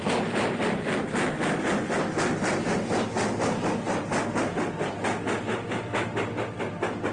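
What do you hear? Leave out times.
Steam train running: a steady, fast rhythm of beats over a steady low hum.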